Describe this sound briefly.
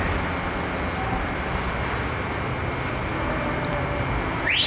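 CSX diesel switcher locomotive running with a steady low rumble as it moves slowly along the track.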